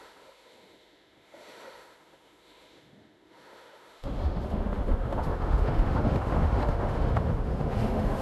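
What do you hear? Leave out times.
Wind buffeting the microphone outdoors.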